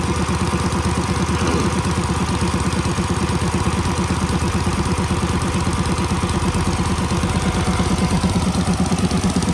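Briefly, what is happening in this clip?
Robin petrol engine of an Iwata portable air compressor running steadily at low throttle, held down by the unloader because the air tank is full.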